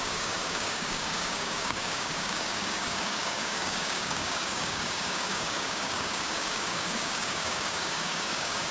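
Waterfall rushing steadily, an even hiss of falling water.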